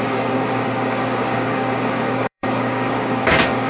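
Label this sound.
water bottle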